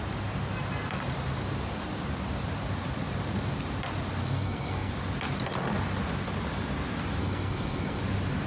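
Sharp metal clicks of a screwdriver and screws on an angle grinder's gear head: single clicks about a half, three and a half and five seconds in, and a louder clattering cluster about five and a half seconds in. A steady low hum runs underneath.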